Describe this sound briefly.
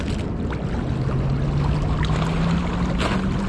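Steady rush of river water running over a rocky bank.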